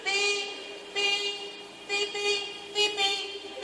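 Car horn sounding in short repeated blasts, about one a second, the pattern of a triggered car alarm.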